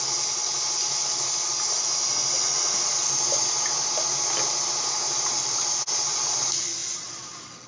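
Stand mixer running steadily, its beater mixing the wet batter of eggs, almond milk, sweetener and melted butter. It is switched off about seven seconds in and winds down to quiet.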